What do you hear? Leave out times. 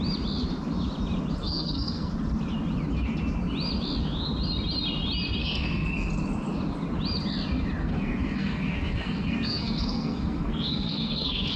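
Birdsong.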